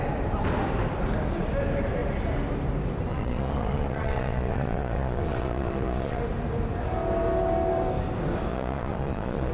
neoscenes: Nordic Film Fest reception